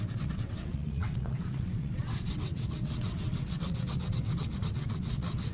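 Graphite pencil scratching on sketchbook paper in rapid, evenly spaced back-and-forth strokes, pressed hard to lay down heavy dark lines. The strokes pause for about a second shortly after the start, then carry on.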